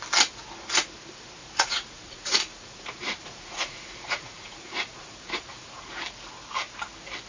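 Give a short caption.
A person biting and chewing raw fruit and vegetables close to the microphone.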